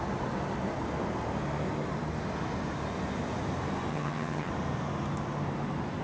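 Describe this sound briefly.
Steady road traffic: cars, vans and trucks driving past, their engines and tyres making a continuous drone with a low hum.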